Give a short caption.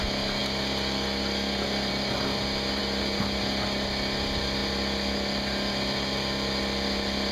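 A motor runs steadily at one constant pitch, with a few small knocks over it. It is a power tool or air compressor running during the cutting off of the cab's top.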